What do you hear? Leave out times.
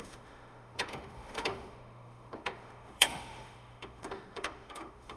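Irregular metallic clicks and scrapes of a hand tool prying at the metal pad-retaining spring on a Brembo brake caliper.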